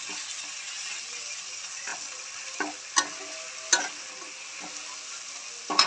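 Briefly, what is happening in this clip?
Tomatoes and onions sizzling in oil in a metal kadai, the tomato-onion masala for palak dal, with a steady hiss.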